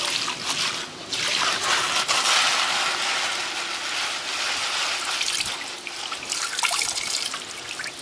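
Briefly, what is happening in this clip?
Bitumen-and-petrol tar solution trickling and dripping off fishing net back into a pail as the net is dipped and lifted, uneven and splashy throughout.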